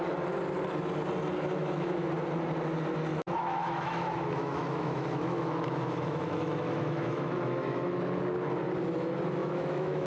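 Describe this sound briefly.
Race cars' engines running hard on track, several overlapping at once, their pitch rising and falling through gear changes.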